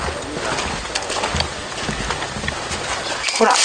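Footsteps on dry leaf litter and twigs: scattered light crackles and steps. A man's voice begins near the end.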